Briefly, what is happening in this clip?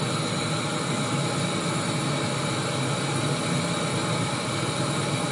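Backpacking canister stove burner running on high under a stainless steel pot of water that is heating toward the boil, at about 81 °C: a steady, even hiss.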